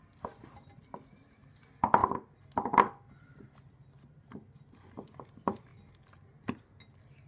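Glass mixing bowl knocking and clattering on a wooden board as a ball of bread dough is dropped into it and pressed down, with two louder clatters about two and three seconds in and scattered light taps.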